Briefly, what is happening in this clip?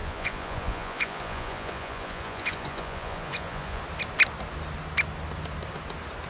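Great spotted woodpecker giving sharp single 'kik' calls, about ten of them at irregular intervals, over low wind rumble.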